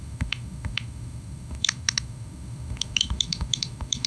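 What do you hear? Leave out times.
Sharp, separate clicks: a few spaced ones.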